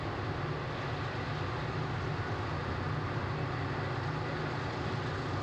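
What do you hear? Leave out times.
Diesel freight train passing.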